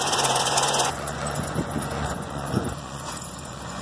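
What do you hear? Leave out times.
Sod harvester running: a steady engine and machinery hum with scattered clanks and rattles from the roll-up mechanism.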